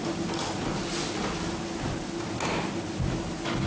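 A few light clicks and taps from handling things on a bench, the clearest about half a second in and a louder one a little past the middle, over a faint steady hum.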